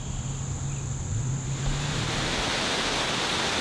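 Steady rush of falling water, a waterfall's roar, fading in from silence and growing louder over the first two seconds, then holding steady.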